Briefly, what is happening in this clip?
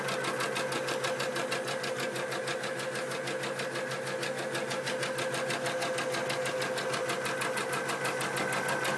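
Janome computerized embroidery machine stitching a design into a t-shirt: a rapid, even run of needle strokes over a steady motor whine.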